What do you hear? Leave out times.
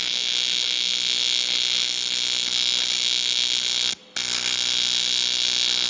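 AC TIG welding arc buzzing steadily while cast aluminum is welded at about 130 amps with filler rod.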